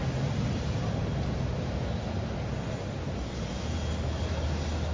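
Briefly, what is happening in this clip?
Street traffic: cars and a diesel minibus moving close by.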